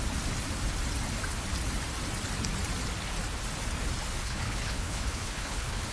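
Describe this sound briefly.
A river in full flood rushing past a bridge.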